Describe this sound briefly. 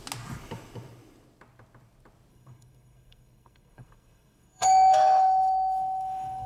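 A few knocks and clatters.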